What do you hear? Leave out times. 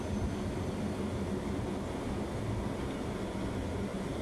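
Cockpit noise of an ATR 72-600's twin Pratt & Whitney PW127 turboprops and propellers during the landing rollout, a loud steady drone with runway rumble.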